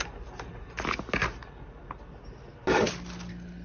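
A few short rustles and clatters of objects being handled, the loudest about three seconds in, after which a steady low hum starts.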